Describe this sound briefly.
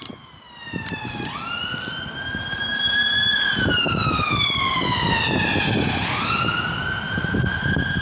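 An emergency vehicle's siren wailing.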